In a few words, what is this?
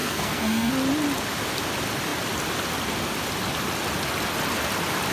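stream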